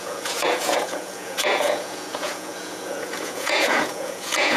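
Kitchen knife slicing apples on a cutting board: four sharp knocks of the blade striking the board, unevenly spaced about a second apart, each with a brief crisp sound of the blade going through the fruit.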